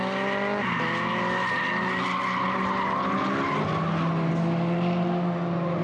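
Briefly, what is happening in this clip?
Nissan 200SX S13 with a swapped twin-turbo 3.8-litre V6 (Nissan GT-R VR38DETT) drifting: the engine note climbs and drops back over and over as the throttle is worked, over the squeal and hiss of the spinning, smoking rear tyres.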